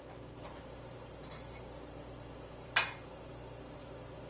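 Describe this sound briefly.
Short clinks and taps of cooking utensils against cookware on the stove.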